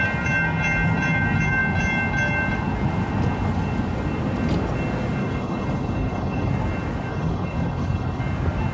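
Railroad crossing warning bell ringing in rapid, even strokes, stopping about two and a half seconds in, over a steady low rumble.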